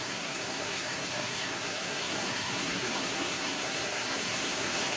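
Steady rushing background noise, like a running fan or distant traffic, with a faint constant hum.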